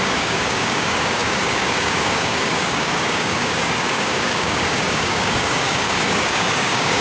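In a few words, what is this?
hiss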